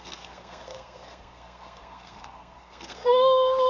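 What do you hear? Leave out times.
Cloth snake bag rustling as it is untied and handled over a cardboard shipping box.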